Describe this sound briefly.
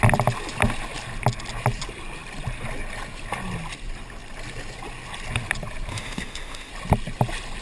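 Water rushing and spraying past a rider towed along by a cable-ski line.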